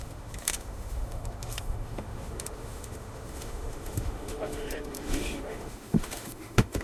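Handling noise from fishing rods and gear being picked up and set down, with two sharp knocks near the end, over a steady low rumble on the body-worn camera's microphone and a faint hum underneath.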